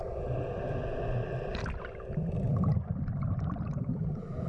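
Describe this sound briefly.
Scuba diver breathing through a regulator underwater: a hissing inhale with a faint whistle.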